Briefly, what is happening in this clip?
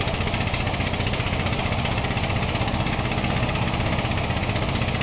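Engine-driven rice thresher running steadily as rice stalks are fed into its threshing drum. The engine and drum make a loud, unbroken mechanical clatter.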